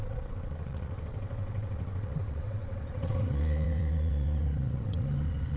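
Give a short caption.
2022 Honda Grom's small single-cylinder engine running under way, with heavy wind buffeting on the microphone.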